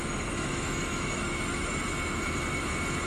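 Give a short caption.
Huey (Bell UH-1) helicopter's turbine engine running steadily on the ground, heard from inside the open cockpit: a constant high whine over a steady low rumble.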